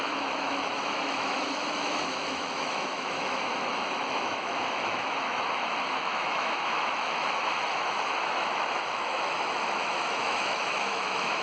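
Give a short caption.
A loud, steady, wind-like rushing noise that does not change.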